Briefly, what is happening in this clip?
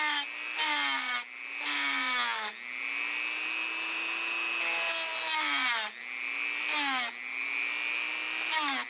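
Dremel Multi-Pro variable-speed rotary tool with a quarter-inch deburring bit, grinding down the metal ferrule in a radio IF transformer's plastic base. Its whine drops in pitch each time the bit is pressed on and comes back up as it is eased off, many times over. The work is done a little at a time so the heat doesn't melt the plastic.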